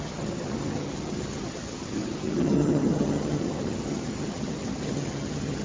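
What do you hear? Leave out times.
Thunder rolling over steady heavy rain in a thunderstorm.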